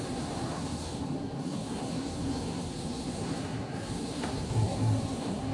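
Han Jie HC-250LR CNC tube bending machine running through a bend cycle: a steady motor hum, with a few short hisses at intervals as the bend head moves.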